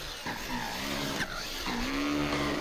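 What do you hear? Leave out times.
Arrma Kraton EXB RC monster truck's brushless motor, run on 8S, whining as the throttle is worked, its pitch dipping and rising.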